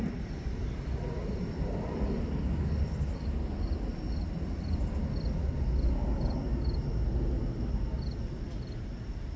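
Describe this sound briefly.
A jet aircraft passing overhead: a low rumble that swells and fades, with a thin engine whine slowly falling in pitch.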